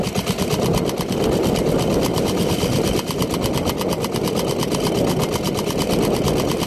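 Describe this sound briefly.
Small outrigger fishing boat's engine running steadily under way, a rapid even pulse of firing strokes, with water rushing and splashing along the hull.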